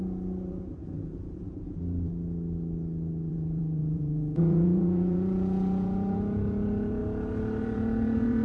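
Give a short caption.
Volkswagen R32's 3.2-litre VR6 engine heard from inside the cabin under hard acceleration.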